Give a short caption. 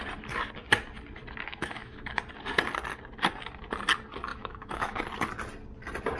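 Hands handling fishing lures in hard plastic blister packaging: irregular clicks, taps and crinkles of plastic.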